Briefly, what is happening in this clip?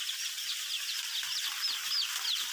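Hundreds of Sonali chicks peeping all at once, a dense chorus of short, high, falling cheeps.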